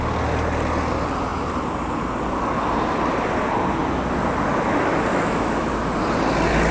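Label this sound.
traffic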